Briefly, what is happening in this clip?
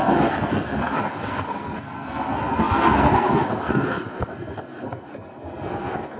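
Eurocopter AS350B2 single-turbine helicopter lifting off and climbing away.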